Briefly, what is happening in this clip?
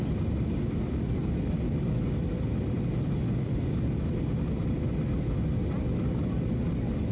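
Cabin noise inside a Boeing 737-800 on approach: the steady low rumble of its CFM56-7B engines and the airflow over the fuselage, with a faint steady hum over it.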